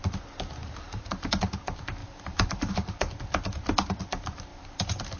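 Computer keyboard typing: quick runs of keystrokes as a short command and Enter are typed again and again.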